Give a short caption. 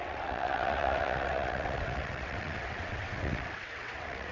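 Large stadium crowd of Urawa Reds supporters.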